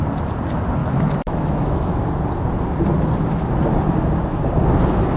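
Wind buffeting the microphone on an open boat: a steady low rumble that cuts out for an instant about a second in.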